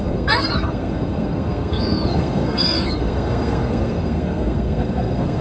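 Three short, high gull calls, the first and last with a falling sweep, over a steady low rush of wind and waves.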